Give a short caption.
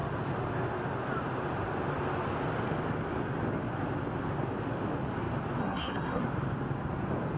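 Riding a motorbike through heavy street traffic.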